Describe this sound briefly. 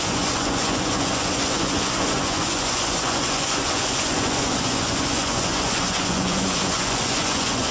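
Balemaster 1200 Series hogger and its cross-draft air-conveying system running in a corrugated box plant: a loud, steady machine noise with a low hum.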